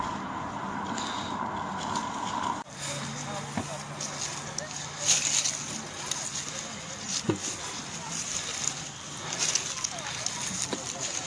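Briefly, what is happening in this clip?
Indistinct voices of people talking over steady road traffic and engine noise.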